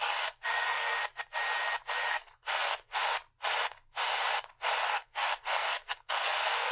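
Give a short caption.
Tecsun PL-380 portable radio being tuned quickly up the medium-wave band between stations.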